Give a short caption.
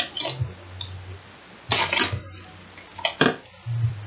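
Small metal clicks and taps of screws and a screwdriver being handled while screws are refitted into a laptop's screen assembly.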